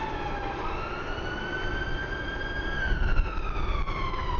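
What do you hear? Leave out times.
An emergency vehicle siren wailing.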